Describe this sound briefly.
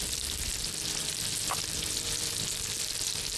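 Whole shrimp frying in hot oil in a pan, with asparagus in a cast-iron pan alongside: a steady sizzle full of fine crackles.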